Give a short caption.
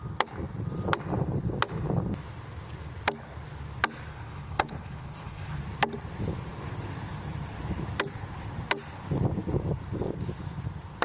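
Axe chopping into a split red oak board, one sharp strike after another.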